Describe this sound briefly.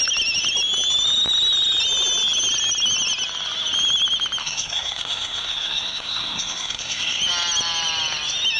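Laysan albatrosses calling: a constant high, wavering whistling chorus from the colony.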